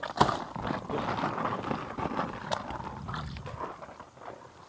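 A sharp knock about half a second in, then rustling and sloshing of hands and feet moving through shallow water and wet leaves, dying down after about three and a half seconds.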